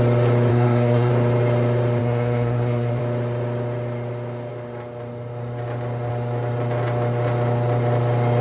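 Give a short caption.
A machine spinning down.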